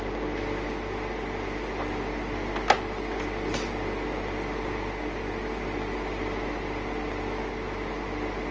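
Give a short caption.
Steady hum and hiss broken by several short, sharp clicks: the buttons of a Roberts Concerto 2 radio cassette player being pressed as it is switched from CD to SD card mode.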